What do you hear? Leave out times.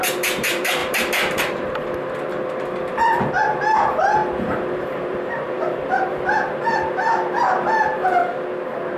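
Boxer puppies whimpering and yipping in many short, high-pitched cries.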